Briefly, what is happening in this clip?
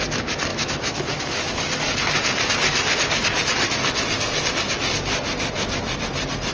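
Cloth rubbing over a grouted mosaic of small tiles in quick, repeated back-and-forth strokes, buffing the dried grout haze off the tile faces to bring up their shine.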